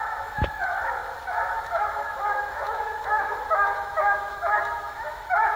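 A deer-running hound baying over and over on the track of a deer, a string of short pitched bawls about two a second. A single thump sounds about half a second in.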